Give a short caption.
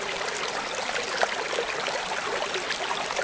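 Steady rushing of running water, like a stream, even throughout with no surges, light and hissy with little deep rumble.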